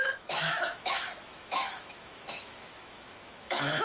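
A woman coughing: a string of about six short coughs, the loudest at the start and another loud one near the end.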